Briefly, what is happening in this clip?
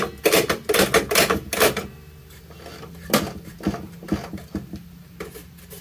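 Irregular sharp clicks and knocks from hand-setting the controls of a vintage Baby Lock Companion 722 sewing machine.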